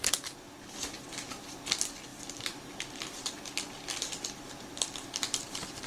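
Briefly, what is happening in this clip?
Shiny trading-card pack wrapper being torn open and crumpled by hand.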